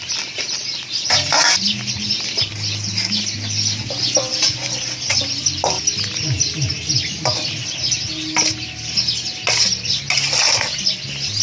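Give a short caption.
Chickens clucking, with scattered sharp clicks and knocks of a metal mesh sieve and spoon against an aluminium bowl.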